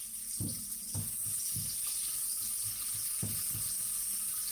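Onion frying in oil in a pot, a steady sizzle, with a few soft low knocks as it is stirred, the strongest about half a second in and near three and a half seconds.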